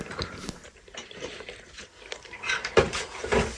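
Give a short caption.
People eating porridge from foil ration trays in a small wooden room: chewing, with small clicks and scrapes of utensils on the trays.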